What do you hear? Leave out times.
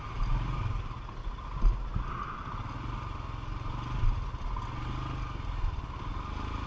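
Royal Enfield Himalayan's single-cylinder engine running at low revs on a rocky downhill trail, with frequent sharp knocks and rattles as the bike rolls over loose stones.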